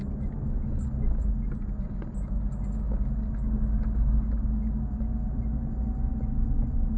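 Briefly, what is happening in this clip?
Steady low engine and road rumble of a car driving, heard from inside the cabin, with scattered light clicks and rattles.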